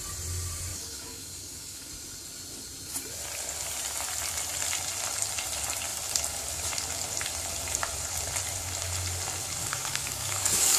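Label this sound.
frying food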